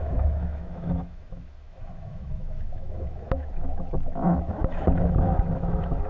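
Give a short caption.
Underwater noise picked up by a submerged action camera as a spearfisher swims and dives: a low, uneven rumble of water with muffled knocks.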